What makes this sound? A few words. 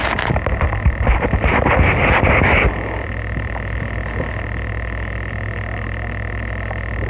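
handling noise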